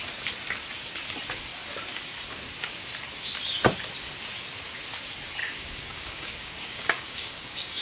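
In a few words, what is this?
shovel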